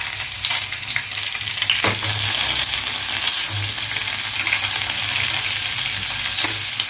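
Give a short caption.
Paneer cubes shallow-frying in hot ghee in a nonstick pan: a steady high sizzle with a few sharp little pops and clicks as more cubes are set into the fat.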